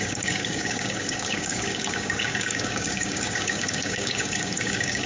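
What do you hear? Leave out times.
Aquarium water bubbling and trickling steadily from the air bubbler or filter, with many small pops of bubbles breaking the surface.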